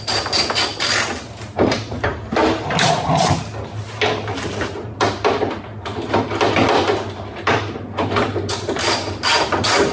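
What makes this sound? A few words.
ratchet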